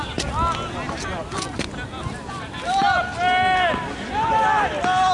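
Voices of players and spectators shouting and calling across a soccer field, with two longer drawn-out calls in the second half and a few faint sharp knocks.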